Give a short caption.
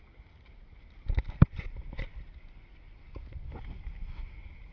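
Sea water washing against a small fishing boat's hull, with wind rumbling on the microphone.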